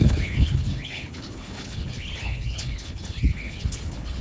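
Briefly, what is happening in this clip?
Small finches fluttering their wings.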